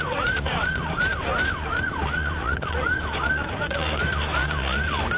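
Police car siren on yelp, sweeping quickly and evenly up and down in pitch about three to four times a second, over a low steady hum.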